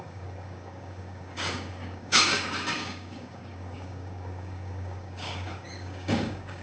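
A few sharp knocks and bangs over a steady low hum. The loudest comes about two seconds in, with a lower, duller knock near the end.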